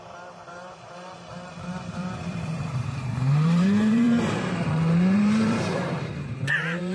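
Arctic Cat snowmobile engine coming closer and getting louder, then revving in repeated rising bursts as the sled drifts around in a tight turn on the snow. A brief sharp click comes near the end.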